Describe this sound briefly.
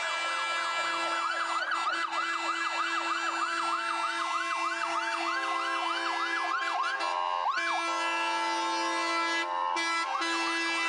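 Fire engine sirens, among them the Scania P400 fire tender's, sounding in emergency mode.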